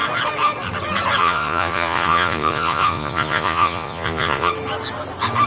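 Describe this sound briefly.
A flock of geese or other waterfowl calling over one another: a dense, unbroken run of overlapping short honking calls.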